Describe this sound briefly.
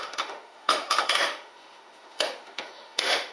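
Stainless-steel Alessi 9090 stovetop espresso maker being handled: its metal parts clink, knock and scrape in a string of irregular short clatters as it is wiped, screwed together and set on a gas burner grate.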